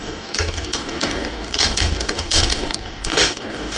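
Computer keyboard typing: quiet, irregular key presses, with a few louder strokes in the second half.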